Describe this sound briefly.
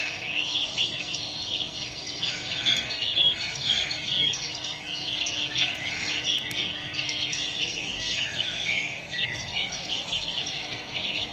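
Many small birds chirping and singing at once, a dense continuous chorus of quick, high chirps.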